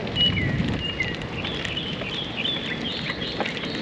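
Birds calling: a string of short, high whistled notes, some dropping in pitch, then a quicker run of chirps about halfway through, over a steady background hiss.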